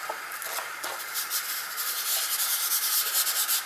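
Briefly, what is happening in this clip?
Paint being rubbed and spread across a gessoed paper journal page by hand: a soft, scratchy rubbing that comes and goes with the strokes, with a few light ticks.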